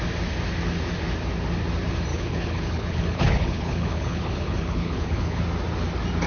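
Bus diesel engine idling steadily, with two sharp knocks: one about halfway through and one at the end.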